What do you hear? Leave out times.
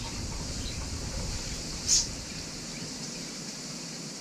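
A spoon clinking and scraping against a pot on the stove as onions, celery and carrots sweat in hot oil, with a steady sizzle underneath. The clinks are irregular.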